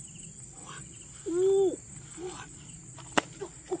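Steady high-pitched insect chorus. A short voice-like call that rises then falls about one and a half seconds in is the loudest sound, and a sharp click comes a little past the middle.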